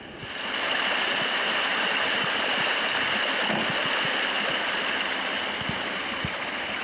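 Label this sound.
rushing noise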